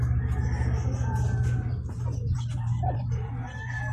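A drawn-out animal call, over a steady low hum.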